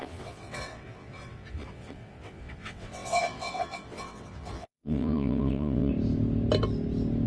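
Camping gear rustling and clinking as it is unpacked from bicycle bags. After a sudden break about four and a half seconds in, a steady low hum takes over, with a few short warbling notes.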